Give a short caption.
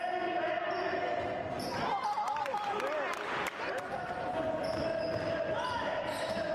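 Basketball game in a large gym: the ball bouncing on the hardwood court amid overlapping shouts from players and spectators, with the hall's echo.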